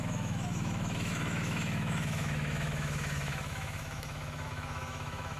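A small engine running steadily with a fast low throb, easing off a little after about three and a half seconds, with faint high chirping over it.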